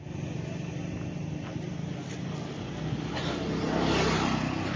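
A motor vehicle running with a steady low engine hum, and a louder rushing swell of noise about four seconds in.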